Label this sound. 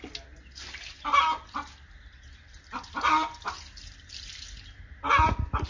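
chicken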